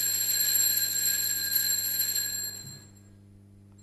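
Altar bell ringing at the elevation of the chalice after the consecration: a steady high-pitched ring that dies away about three quarters of the way through.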